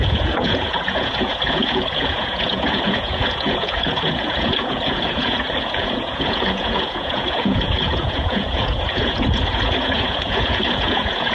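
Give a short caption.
Water splashing and gurgling against the hull of a small duck punt under sail, steady throughout, with an uneven low rumble of wind on the microphone.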